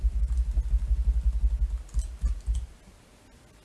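Rapid computer keyboard keystrokes, dull low clicks in a quick run for about two seconds, then a few more, stopping about three seconds in.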